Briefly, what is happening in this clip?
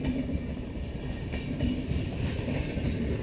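Passenger express coaches rolling past close by: a steady rumble of wheels with a continuous rhythmic clickety-clack of the wheels over the rails.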